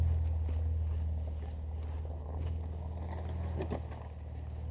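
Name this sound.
jeep engine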